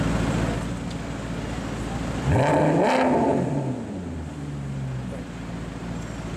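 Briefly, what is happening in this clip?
Maserati GranTurismo S's 4.7-litre V8 idling.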